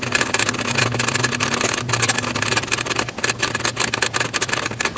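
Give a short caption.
Flip-number cards of a 1980 GE Model 7-4305C flip clock radio clattering over one after another as the time is set forward, a fast, uneven stream of small plastic clicks. A steady low hum sits underneath.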